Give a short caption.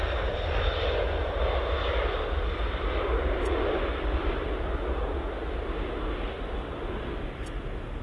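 Boeing 747-400's four jet engines at takeoff power during the takeoff roll and lift-off.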